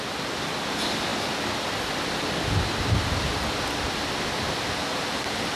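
A pause in speech filled with a steady, even background hiss, with two brief low thumps a little before the middle.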